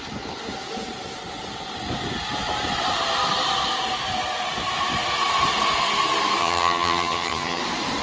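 E233-3000 and E231-1000 series electric commuter train rolling past at low speed, its wheels on rails freshly ground by a Speno rail grinder giving a resonant whining hum of several tones over the rumble. The tones slowly fall in pitch as the train slows, and the sound grows louder from about two seconds in.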